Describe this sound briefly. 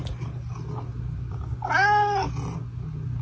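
Domestic cat meowing repeatedly, about six separate meows that each rise and fall in pitch.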